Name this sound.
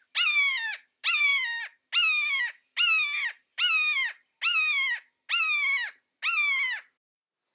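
hawk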